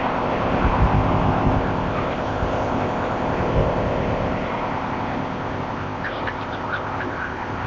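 Steady jet rumble from the four Rolls-Royce Trent 970 turbofans of an Airbus A380 on final approach, with gusty storm wind buffeting the microphone.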